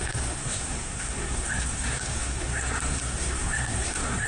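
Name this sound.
animal call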